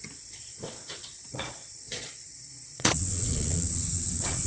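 Steady high-pitched insect chorus, like crickets, faint at first and becoming louder from about three seconds in, over a low rumble.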